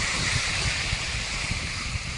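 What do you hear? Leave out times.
Small waves lapping and washing over a sandy shore, with wind rumbling on the microphone through the first part.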